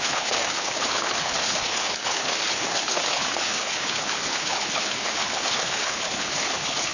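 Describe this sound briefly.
Heavy rain falling steadily on surfaces, an even, unbroken hiss of countless drops.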